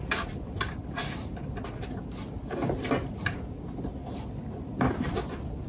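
Two cats, a brown tabby and a black-and-white tuxedo, play-fighting on a wooden shelf: soft scuffles and light taps of paws and claws on the wood, with a sharp knock about five seconds in.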